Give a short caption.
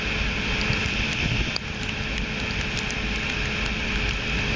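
Sport motorcycle cruising on a wet road, heard from a bike-mounted camera: wind rushing and crackling over the microphone, with a steady engine tone underneath that slowly drops in pitch.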